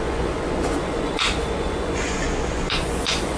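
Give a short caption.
Kitchen knife dicing a green bell pepper on a wooden cutting board: about nine sharp knocks of the blade striking the board, irregularly spaced.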